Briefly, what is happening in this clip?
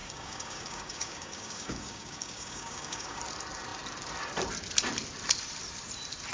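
Water from a water-fed pole brush spattering and pattering down off the fascia as steady noise.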